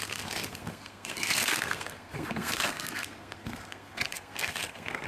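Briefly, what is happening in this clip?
Plastic postal satchel being torn open and handled by hand, crinkling and rustling irregularly.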